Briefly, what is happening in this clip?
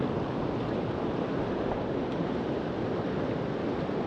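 Steady rushing of river water, the river running high and fast after heavy rain.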